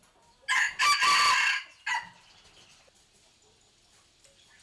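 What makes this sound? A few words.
rooster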